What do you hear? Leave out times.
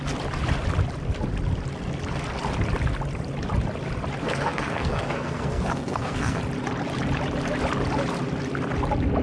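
Kayak paddle strokes: repeated splashes of the blades in lake water, with water running off them.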